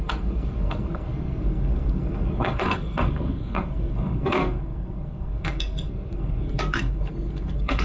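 Metal knocks and clinks from a pressure cooker being opened, its lid clanking against the pot. From about halfway through, a metal ladle knocks and scrapes against the inside of the pot as it works through cooked dal and snake gourd.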